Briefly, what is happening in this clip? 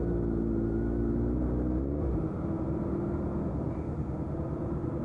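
Motorcycle engine at low speed in stop-and-go traffic, its note rising and dropping again and again as the throttle is opened and closed.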